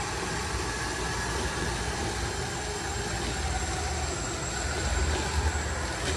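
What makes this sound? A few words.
machinery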